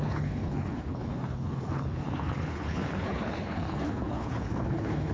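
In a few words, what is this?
vehicle engine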